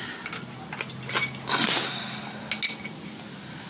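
Handling noise from a carburetor being turned over in the hand: a few light clicks and knocks, with the sharpest about two seconds in and another just before three seconds.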